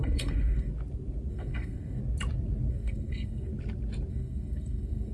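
Mouth sounds of someone eating frozen yogurt: scattered lip smacks and small wet clicks, over a steady low hum inside a car.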